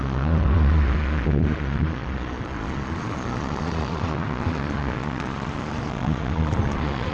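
Steady outdoor rushing noise with distant road traffic; a low engine hum is heard during the first second and a half.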